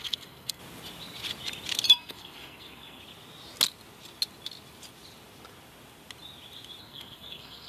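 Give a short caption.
Scattered small clicks and ticks with bouts of light rustling, from gloved hands handling a small trail badge and its adhesive backing.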